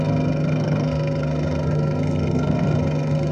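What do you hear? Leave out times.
Tractor engine running at a constant, steady drone while it tows a wrecked banger off the track.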